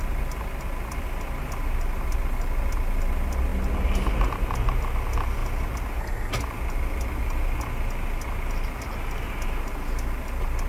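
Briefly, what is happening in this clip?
Steady low engine and road hum of a car idling in traffic, heard from inside the cabin, with a faint regular ticking.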